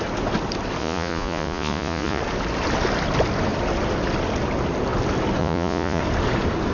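Surf washing and splashing against the rocks of a stone jetty, a steady rush of water mixed with wind on the microphone.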